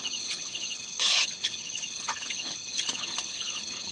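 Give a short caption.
Crickets chirping, several faint pulsing high-pitched trills going on together.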